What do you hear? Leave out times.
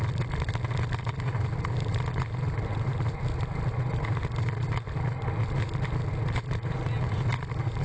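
Loud, steady wind rumble buffeting the microphone of a bike-mounted camera while cycling at speed on a wet road.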